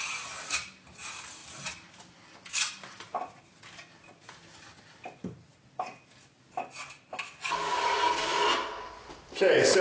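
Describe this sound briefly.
Steel drywall trowel scraping joint compound off a hawk and spreading it across a wall joint: a string of short rasping scrapes and swishes with light clicks between them.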